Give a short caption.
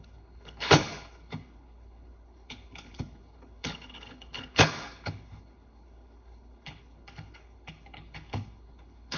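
DeWalt cordless drill/driver running in several short bursts, driving the mounting screws of a subwoofer a little at a time to seat it evenly. Sharp clicks and knocks between the bursts, the loudest of them single knocks.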